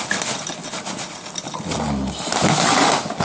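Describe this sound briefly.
Crinkling and rustling of a snack packet being handled and tipped out, with small dry pieces pattering into a glass bowl.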